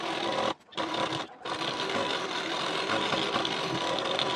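Black domestic straight-stitch sewing machine running steadily as it stitches a side seam through cotton fabric, with two short breaks before the two-second mark.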